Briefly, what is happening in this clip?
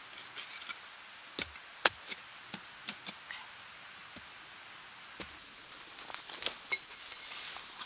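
Shovel digging into turf and soil: irregular crunching scrapes and sharp clicks of the blade biting the ground.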